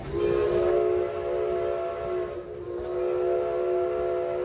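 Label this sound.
train whistle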